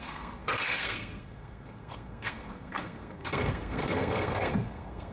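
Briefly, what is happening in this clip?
Rubber window gasket being stripped out of a shuttle bus door's window opening by hand.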